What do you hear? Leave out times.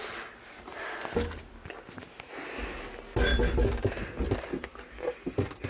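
Bumps, knocks and rustling as someone squeezes into a cupboard to hide.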